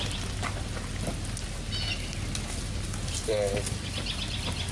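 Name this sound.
bird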